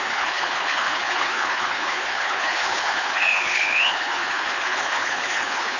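Steady hiss of a Rhaetian Railway Ge 4/4 II electric locomotive's cooling blowers while its train stands at the platform. One brief high whistle sounds about three and a half seconds in, rising slightly at its end.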